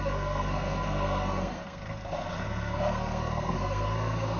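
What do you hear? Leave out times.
JCB 3DX backhoe loader's diesel engine running under hydraulic load as the front loader bucket is raised.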